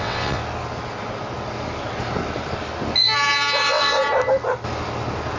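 GT22 diesel-electric locomotive running with a steady low drone as it approaches, then sounding one loud multi-tone air horn blast about three seconds in that lasts about a second and a half and breaks off in a few short stutters.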